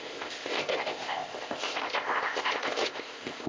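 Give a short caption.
Clattering and clinking of dishes and utensils being handled: an irregular run of sharp knocks and clicks.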